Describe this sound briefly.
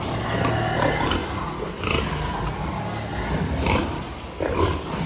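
Pigs grunting, a busy irregular run of short calls.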